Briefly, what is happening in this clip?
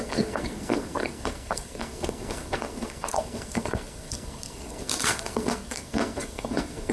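Close-miked bites into chocolate-coated ice cream bars, the hard chocolate shell cracking and crunching between chews.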